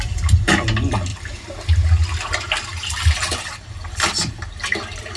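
Water splashing and sloshing in a metal pot as raw chicken pieces are washed by hand, with scattered short splashes and clinks.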